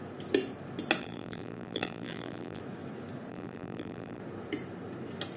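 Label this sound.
cutlery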